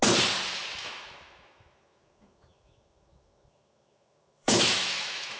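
Two shots from a suppressed Savage Axis bolt-action rifle, about four and a half seconds apart. Each is a sharp crack followed by an echo that dies away over a second or so.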